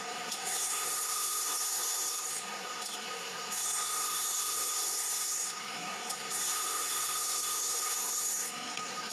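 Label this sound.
table saw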